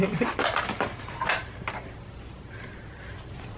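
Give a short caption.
A hard-shell portable photo-studio carry case being handled by its handle.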